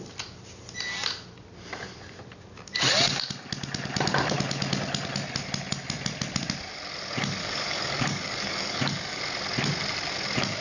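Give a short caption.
Small vertical hit-and-miss model engine (Eachine ETX / M91), fitted with lighter governor springs.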